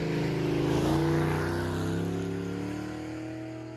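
Chevy C10 pickup with a swapped-in 454 big-block V8 driving past. The engine note drops in pitch as it goes by, then climbs steadily as it accelerates away and fades.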